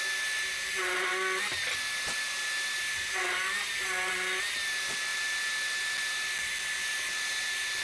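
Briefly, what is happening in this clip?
A Bosch drill press running steadily with a high whine while boring dowel holes into a clamped wooden block.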